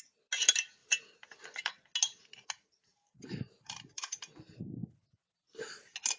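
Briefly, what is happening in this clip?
Metal parts and tools being handled: irregular clinks, clicks and clatters in short bursts.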